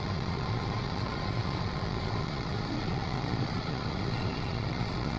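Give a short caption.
Vehicle engine running steadily under load, heard from inside the cab: a constant low hum over broad road and snow noise.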